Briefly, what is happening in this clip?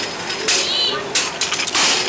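Several sharp knocks at a carnival high striker game, a mallet striking the strength tester, over a crowd of voices.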